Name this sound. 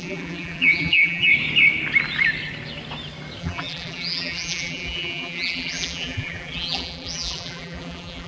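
bird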